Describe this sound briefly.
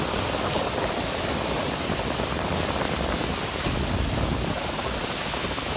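Steady wind buffeting the microphone over rushing water from a boat's wake.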